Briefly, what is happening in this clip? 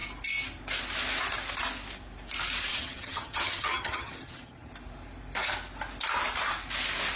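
Paper banknotes rustling and slapping down in bundles, with pieces of a broken clay piggy bank clinking and scraping against each other, in irregular short bursts.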